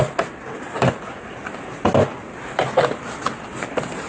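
Paper planner inserts being handled and fitted onto a metal ring binder mechanism: a few light, separate clicks and taps with faint paper rustle between them, the loudest click about two seconds in.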